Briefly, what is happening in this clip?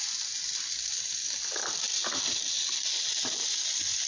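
Chopped onions and vegetables sizzling in oil in a frying pan, with a wooden spoon knocking and scraping against the pan as they are stirred.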